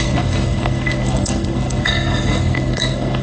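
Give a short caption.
Close-up eating sounds: a spoon clinking and scraping on plates and bowls, with scattered small clicks and chewing, over a steady low hum.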